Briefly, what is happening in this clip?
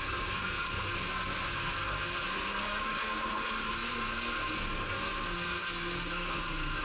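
Race car's engine heard from inside its cabin at speed, its pitch rising and falling as the driver accelerates and lifts, over a steady loud hiss.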